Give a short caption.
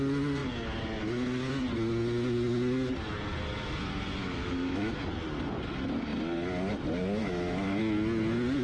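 Two-stroke 300 cc dirt bike engine, a 2018 TX300 with a Keihin carburettor, revving up and down repeatedly as it is ridden hard through the gears.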